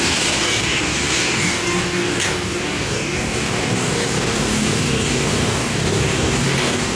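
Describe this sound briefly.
Steady street background noise, a dense low rumble of passing traffic, with two sharp ticks late on.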